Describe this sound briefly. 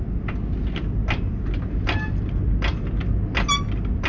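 Hydraulic floor jack being pumped to raise a car.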